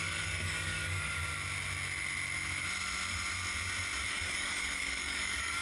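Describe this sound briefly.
Racing kart engine at full race pace, its note climbing on the straights and dropping back for the corners several times, with a heavy low rumble of wind buffeting the onboard microphone.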